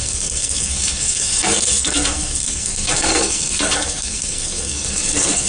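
Egg omelette sizzling on a hot flat griddle (tawa), with a metal blade cutting through it and scraping against the griddle in several short strokes from about a second in.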